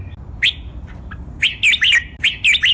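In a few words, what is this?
bulbul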